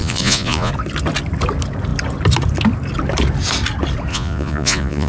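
Sea water sloshing against a small fishing boat, under a steady low rumble, with scattered sharp clicks and knocks throughout.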